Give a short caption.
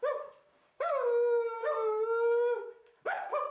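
People imitating a dog: four short barks.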